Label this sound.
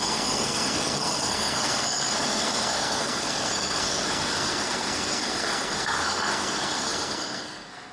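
power tool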